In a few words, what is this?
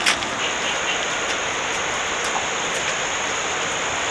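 insects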